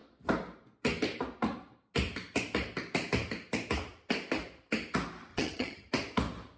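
Metal taps on tap shoes striking a hard floor in a fast tap-dance combination: quick runs of crisp clicks with a short pause about two seconds in. The tapping cuts off suddenly near the end.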